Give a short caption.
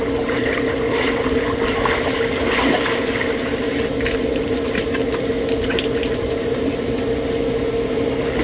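Pool water splashing and sloshing as swimmers move and duck under in an above-ground pool, with a few louder splashes, over a steady mechanical hum.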